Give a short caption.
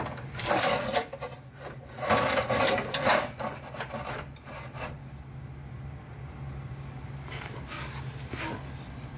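Irregular metal scraping, rubbing and knocking as hands work the stock exhaust muffler of a Porsche 993 911 free at its pipe joint, in clusters with pauses between, over a steady low hum.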